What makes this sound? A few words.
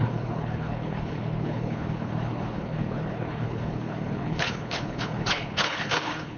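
cordless drill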